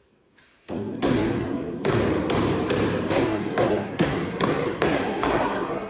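A quick run of about a dozen hammer blows, two or three a second, starting about half a second in, with the sound hanging between blows and dying away gradually near the end.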